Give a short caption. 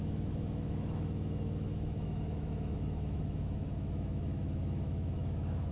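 Harley-Davidson Fat Boy Lo's V-twin engine and exhaust running steadily while cruising down the road at an even speed.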